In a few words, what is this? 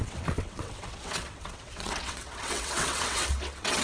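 plastic wrap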